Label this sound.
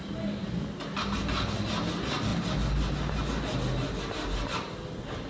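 drawing tool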